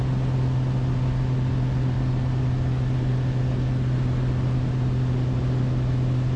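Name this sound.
outboard motor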